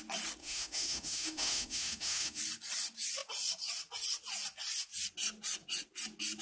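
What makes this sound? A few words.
sandpaper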